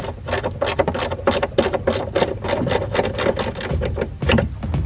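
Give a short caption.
Hands handling and cleaning the electrical connector of the EVAP leak detection pump under a VW Jetta: scattered clicks and knocks.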